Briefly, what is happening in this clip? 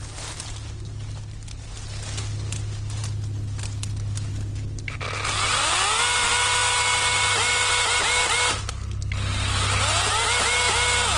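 A cordless 6-inch mini chainsaw with a brushless motor is triggered in five short bursts as it cuts through vines and small branches.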